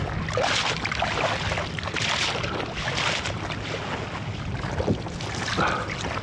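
Fishing landing net being swished and dunked through the water beside a kayak, splashing in a few bursts about a second in, around two seconds and around three seconds, then quieter water sounds.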